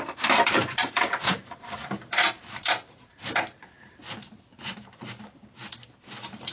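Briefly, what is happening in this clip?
Irregular rubbing, scraping and clicking of hands handling and feeding wiring through a car's engine bay.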